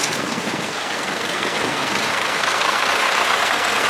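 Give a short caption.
A procession of vintage tractors driving past one after another, their engines running steadily.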